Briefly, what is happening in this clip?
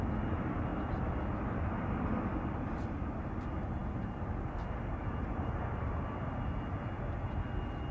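Jet noise from an Airbus A350-1000's two Rolls-Royce Trent XWB engines as it touches down and rolls out on the runway.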